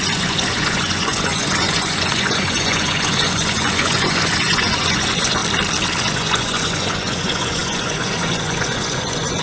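Water churning and bubbling in a small stainless-steel tank as a small pump drives water in through a tube, a steady sound with a faint low hum under it.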